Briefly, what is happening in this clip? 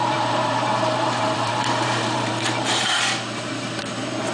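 Lockformer 18-gauge power flanger's 3/4 hp electric motor and forming rolls running steadily with a constant hum, as a curved piece of sheet metal is fed through to turn a radius flange.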